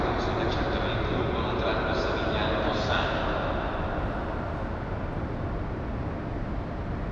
Ascolto il tuo cuore, città. I listen to your heart, city. Several chapters **SCROLL DOWN FOR ALL RECORDINGS** - Morning AR with break in the time of COVID19 Soundwalk
"47-Morning AR with break in the time of COVID19" Soundwalk
Chapter XLVII of Ascolto il tuo cuore, città. I listen to your heart, city
Thursday April 16th 2020. Round trip through San Salvario district, the railway station of Porta Nuova and Corso Re Umberto, thirty seven days after emergency disposition due to the epidemic of COVID19.
Round trip are two separate recorded paths: here the two audio fils are joined in a single file separated by a silence of 7 seconds.
First path: beginning at 7:36 a.m. duration 20’43”
second path: beginning at 8:26 a.m. duration 34’20”
As binaural recording is suggested headphones listening.
Both paths are associated with synchronized GPS track recorded in the (kmz, kml, gpx) files downloadable here:
first path:
second path:
Torino, Piemonte, Italia